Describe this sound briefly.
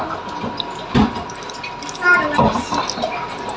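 Metal spoon spreading moist mince filling over bread in a sandwich press: soft wet scraping and squishing, with a few light knocks of the spoon.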